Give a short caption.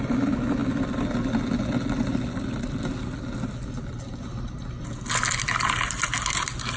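Boiling water poured onto ice cubes in a ceramic bowl.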